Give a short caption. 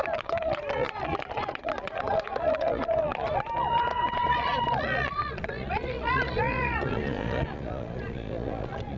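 Soccer spectators and players shouting and calling out, many overlapping voices.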